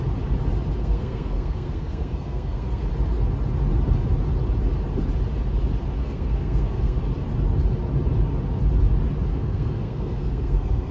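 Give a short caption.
Steady low rumble of tyre and road noise inside the cabin of a Tesla electric car driving on a wet road, with no engine note.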